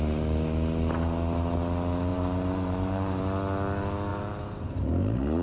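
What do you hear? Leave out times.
Modified Volkswagen Polo's engine through a custom exhaust, loud.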